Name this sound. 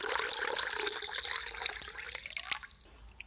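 pouring water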